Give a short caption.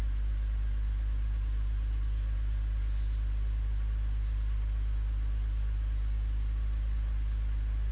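BMW E46 330Ci's engine idling steadily, with the car's power soft top cycling open.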